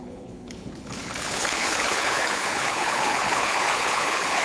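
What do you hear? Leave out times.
The last plucked note of a guzheng and pipa duet rings and dies away.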